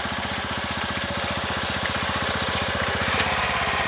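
A two-wheel hand tractor's engine running steadily under load as the tractor works through a flooded rice paddy, with a fast, even chugging beat.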